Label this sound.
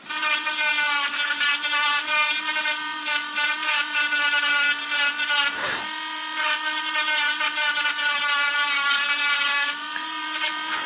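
rotary engraver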